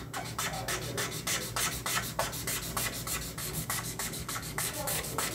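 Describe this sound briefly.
A marker scribbling on paper, colouring in with quick back-and-forth strokes.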